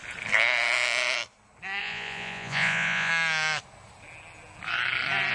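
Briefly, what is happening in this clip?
Sheep bleating repeatedly.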